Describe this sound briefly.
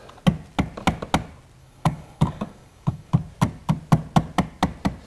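Positive cable terminal clamp being tapped down onto a car battery post with a non-metallic tool.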